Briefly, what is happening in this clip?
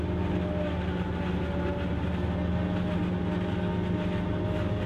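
Mercedes-Benz MB Trac 800 tractor's diesel engine working steadily under load, driving a Taarup 101 forage harvester that is chopping maize. A constant hum with a steady tone.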